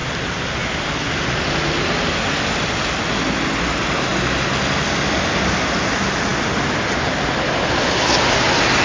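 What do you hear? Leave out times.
A V3A-93 articulated tram approaching along the track, its running noise growing steadily louder as it nears, with road traffic passing alongside.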